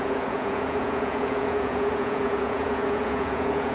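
Steady hum of a ventilation fan running, with two steady low tones over an even rush of air.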